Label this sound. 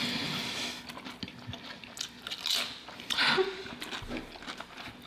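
chewing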